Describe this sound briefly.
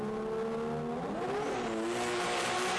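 Vehicle engine at high speed, holding a steady pitch.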